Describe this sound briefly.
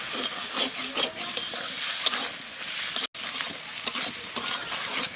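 Spice masala frying in oil in an aluminium kadai: a steady sizzle while a metal spatula stirs and scrapes it, with frequent sharp clicks of the spatula against the pan.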